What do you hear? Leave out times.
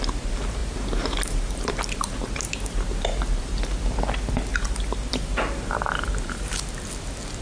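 Close-miked biting and chewing of a wafer ice cream sandwich, with many small wet mouth clicks scattered throughout.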